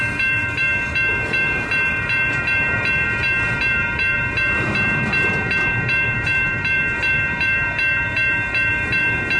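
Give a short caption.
Double-stack intermodal container cars of a Union Pacific freight train rolling slowly past, their wheels rumbling and clattering on street-running track.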